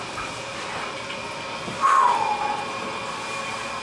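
A man's single short, sharp breath noise about two seconds in, over a faint steady high whine.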